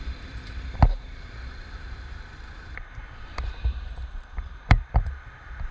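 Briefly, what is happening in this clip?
Honda CB400 Super Four's inline-four engine running as the bike is ridden, over a constant low wind rumble on the microphone. A few sharp thumps come through now and then. The exhaust can is dented and its mount snapped from a crash.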